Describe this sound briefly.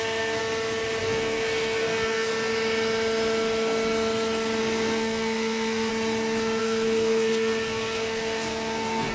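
Hydraulic cardboard baler's electric motor and hydraulic pump running with a steady hum at one fixed pitch.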